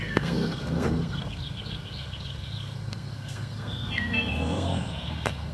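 Wild songbirds calling: a short falling chirp at the start, a quick run of repeated high notes from about half a second in, and another chirp around three and a half seconds in, over a steady low background rumble.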